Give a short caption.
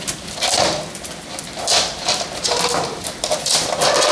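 Kittens mewing in many short, arching calls, over and over, mixed with sharp clicks and taps as they scramble on a wooden floor playing with a feather wand toy.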